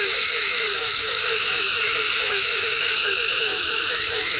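A chorus of frogs calling at night by a pond: many short croaking notes, about four or five a second, over a steady high-pitched drone.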